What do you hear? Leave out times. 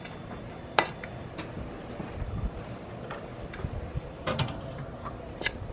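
Light clinks and taps of a knife, cutlery and a metal plate on a kitchen counter, scattered over a steady background hiss.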